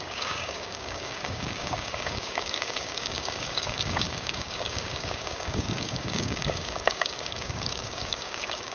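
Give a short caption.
Fish frying in hot oil in a cast-iron pot over a wood fire: a steady sizzle with fine crackles.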